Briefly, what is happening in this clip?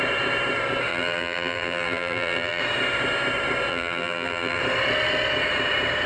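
Hydraulic pump of a 1/14-scale RC CAT 330D excavator whining steadily over a low rumble, its pitch dipping and rising again and again as the boom, stick and bucket dig and swing under load.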